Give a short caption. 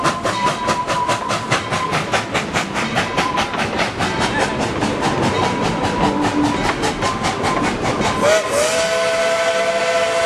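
Steam locomotive ET&WNC No. 12, a Baldwin 4-6-0, going past with a rapid, even beat.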